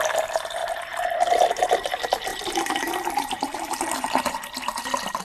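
Liquid being poured in a steady stream, stopping near the end.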